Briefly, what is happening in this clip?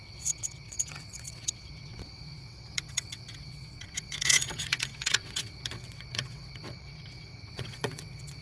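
Scattered small metallic clicks and clinks of a socket extension and bolts being handled and fitted while refitting a throttle body.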